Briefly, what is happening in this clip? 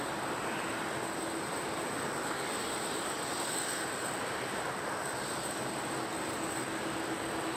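Steady airport apron noise: a jet turbine's constant whine over a broad rushing roar.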